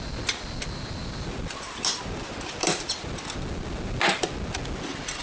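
Rusty metal parts of a 1960s Moulinette food mincer clicking and clinking as they are handled, its crank-and-blade assembly lifted out of the bowl and set down on the bench. About five short sharp clicks, the loudest a little past the middle.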